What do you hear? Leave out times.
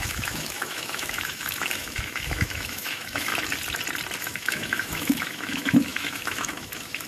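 Chicken pieces deep-frying in hot oil in a wok, a steady sizzling hiss. A few low knocks and scrapes come from the metal spatula in the wok as pieces are lifted out. The chicken is being fried only half-cooked, not crisp.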